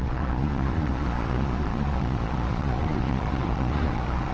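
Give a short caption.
Wind rushing over the handlebar-mounted microphone, mixed with tyre and road noise, as a Kaabo Wolf King GT electric scooter is ridden at high speed. The rush holds steady.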